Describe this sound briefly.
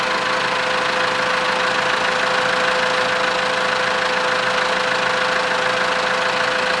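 Side-valve engine of a 1928 Graham-Paige 614, its cylinder head off, being turned over by a bolted-on hydraulic motor.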